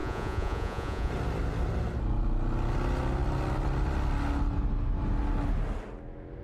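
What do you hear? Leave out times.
Mercedes-AMG GT 63 Pro's twin-turbo V8 accelerating hard, its exhaust note climbing in pitch over several pulls with short breaks between them.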